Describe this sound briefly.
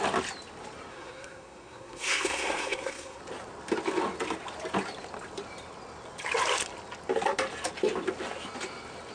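Scattered pouring and handling sounds at a 5-gallon plastic bucket.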